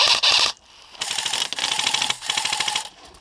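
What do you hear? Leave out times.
Airsoft electric gun firing on full auto.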